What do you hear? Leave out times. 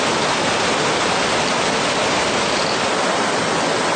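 Mountain stream rushing steadily down granite cascades and small falls.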